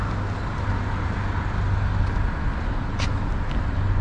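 Road traffic: a steady low rumble of passing cars that grows slightly louder in the second half, with a single sharp click about three seconds in.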